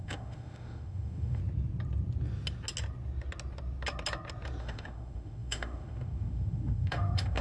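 Open-ended steel spanner clicking and clinking against a hub motor's axle nut and torque arm as the nut is tightened. The clicks are irregular and sharp with a short metallic ring, several bunched together near the end.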